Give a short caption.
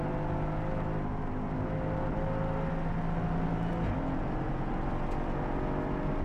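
Aston Martin GT4 race car's V8 engine at racing speed, its pitch climbing and falling again and again as it accelerates out of corners and comes off the throttle for braking and downshifts.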